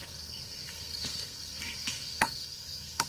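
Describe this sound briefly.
Insects chirring steadily, with bamboo and wooden poles knocking, clacking and scraping as they are handled and dragged.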